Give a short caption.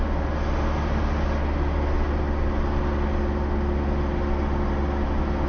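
Steady road and engine noise of a car driving slowly, heard from inside the cabin.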